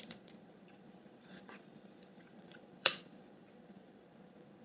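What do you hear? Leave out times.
Boiled blue crab shell being cracked and picked apart by hand, with some chewing.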